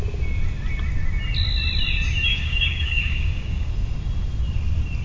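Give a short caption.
Wild turkeys gobbling again and again, each gobble a quick rattling run of notes, over a steady low rumble.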